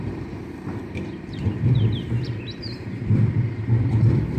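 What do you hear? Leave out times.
Refuse truck's diesel engine running with a low rumble that swells and fades.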